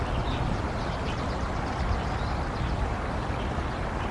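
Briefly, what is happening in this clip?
Steady low wind rumble on an outdoor microphone, with small birds chirping faintly now and then in the background.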